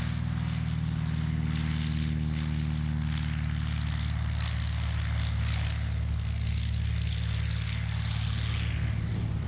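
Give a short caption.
Cessna 172D's six-cylinder Continental O-300 engine and propeller running.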